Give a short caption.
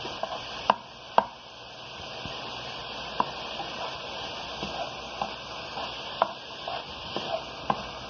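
Ground pork sausage sizzling steadily as it browns in a frying pan.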